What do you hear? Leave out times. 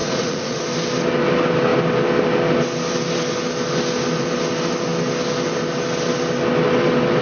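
Sandpaper hissing against a walnut rolling pin spinning on a wood lathe run in reverse, over the steady hum of the lathe and dust collector; the hiss stops and starts as the paper is lifted and pressed on again.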